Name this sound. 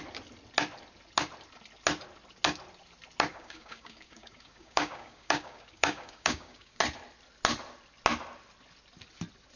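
rooster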